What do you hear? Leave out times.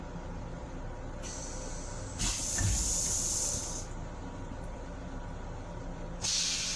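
Flush cycle of a Metro-North M7 railcar toilet.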